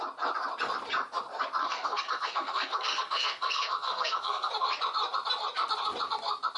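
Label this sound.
partridge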